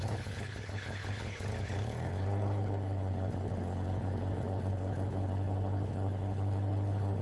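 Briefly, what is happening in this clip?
Toyota AE86 Corolla's engine running, heard up close at a leaking exhaust flange in front of the catalytic converter.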